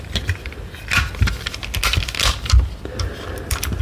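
Plastic parts of a G1 Powermaster Optimus Prime toy clicking and snapping as it is transformed by hand, a few sharp clicks spread out over the moment. The toy is the North American version with no die-cast metal, so these are plastic-on-plastic clicks.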